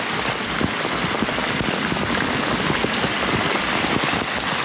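Heavy rain pouring down, a dense, steady patter of drops splashing on stone steps and paving.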